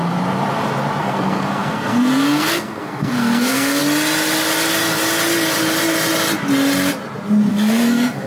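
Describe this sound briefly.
Toyota Chaser JZX100's straight-six engine, heard from inside the cabin, revving up and dropping back over and over.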